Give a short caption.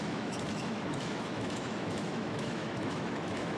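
Crowd in a large sports hall at a handball match.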